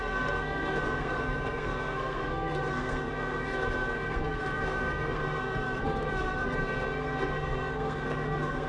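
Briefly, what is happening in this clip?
Kubota LX2610 compact tractor's diesel engine running steadily under load as it climbs a slushy, icy hill in two-wheel drive on chained tires, with a steady high whine over the engine note.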